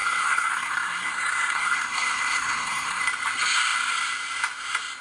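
Steady microphone hiss with light rustling and a few faint scrapes.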